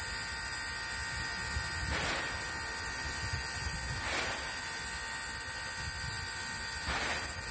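Baldwin 0-6-0 steam locomotive standing in steam: a steady high whine of several tones over a hiss, with a short puff of steam about every two to three seconds.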